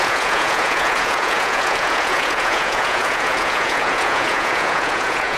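Congregation applauding steadily in a dense mass of clapping that thins out near the end.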